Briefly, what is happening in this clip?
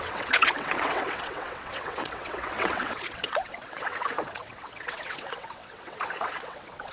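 A canoe being paddled.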